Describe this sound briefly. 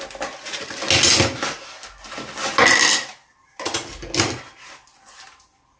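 Plastic courier mailer bag rustling and crinkling in irregular bursts as it is handled and emptied, with a few dull bumps among the louder bursts.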